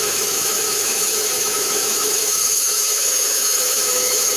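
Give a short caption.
Metal-cutting cold saw running steadily as its blade slowly cuts through 3/16-inch steel flat bar at a 45-degree mitre, a steady whine over a grinding hiss. The blade is getting a little dull.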